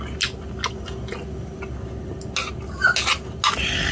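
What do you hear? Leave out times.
Someone chewing and crunching food with scattered crisp bites.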